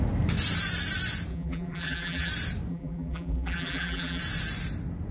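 Avet fishing reel worked by hand, its ratchet clicker giving three high-pitched buzzing runs of about a second each.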